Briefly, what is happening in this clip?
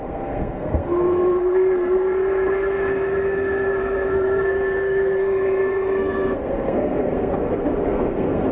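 Steam locomotive hauling a train across a viaduct.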